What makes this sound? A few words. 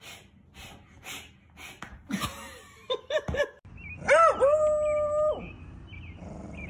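dog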